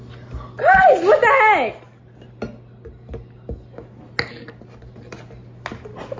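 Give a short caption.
A spoon clicking and scraping against a glass mixing bowl as dry baking mix is stirred, in scattered short taps.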